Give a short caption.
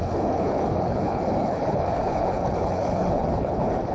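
Small motorcycle riding along a street: a steady rush of wind over the microphone with the engine running underneath.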